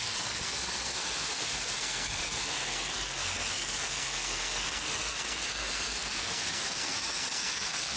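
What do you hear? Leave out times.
Small waterfall pouring and splashing over rocks: a steady rush of falling water that grows slightly louder as it gets closer.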